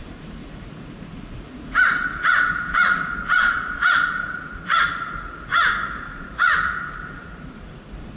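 A crow cawing: a series of eight caws beginning about one and a half seconds in, the first five in quick succession, then spaced further apart.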